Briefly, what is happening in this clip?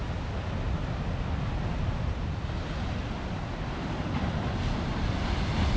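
Pacific Ocean surf crashing and washing over black volcanic rock ledges, a continuous rush that swells louder several times as waves break.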